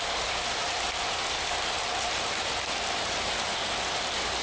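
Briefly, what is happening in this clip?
Steady rain: an even hiss of falling rain with many fine drop ticks, unchanging throughout.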